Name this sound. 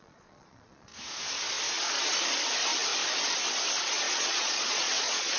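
noise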